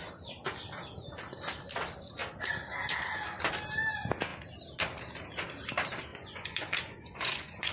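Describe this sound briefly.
A kitchen knife peeling and cutting cassava root, many sharp scraping clicks, over a steady high chorus of night insects.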